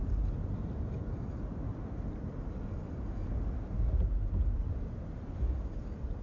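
Wind noise on the microphone, a steady low rumble, with sea water washing against a kayak's hull.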